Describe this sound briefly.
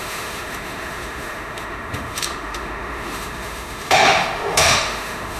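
A Perfecta TP III tactical pen handled in gloved hands: a small click as its sections are twisted apart.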